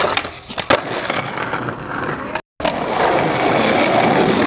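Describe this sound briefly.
Skateboard wheels rolling over concrete, broken by sharp wooden clacks of the board popping and landing several times. The sound stops and restarts abruptly a few times.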